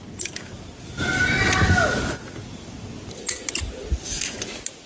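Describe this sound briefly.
Sealant cartridge gun being worked: a handful of sharp, separate clicks as the trigger is squeezed to run sealant around a roof cable gland.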